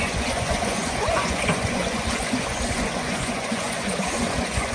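Shallow creek water rushing steadily over rocks.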